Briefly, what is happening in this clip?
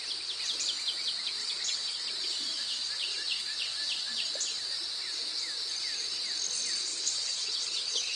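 Steady high-pitched insect chorus with birds chirping and trilling over it, outdoor nature ambience.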